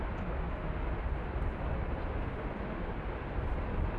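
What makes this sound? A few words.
jet airliner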